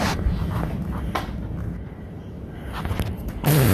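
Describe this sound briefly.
Nylon sandblasting tent and its plastic sheeting rustling as they are handled.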